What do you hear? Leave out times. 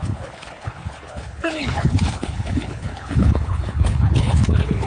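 Several horses milling and jostling at close range, their hooves thudding on snow and mud. Men's voices call out at times, loudest in a couple of stretches.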